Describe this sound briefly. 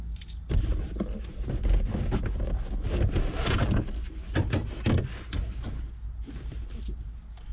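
Scattered clicks, knocks and rattles of hands unthreading loosened seat bolts and shifting the Toyota Tacoma's rear seat section in the cab.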